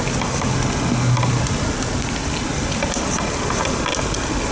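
A cat licking its fur while grooming: faint, irregular small wet clicks of the tongue, a few sharper ones about three and four seconds in.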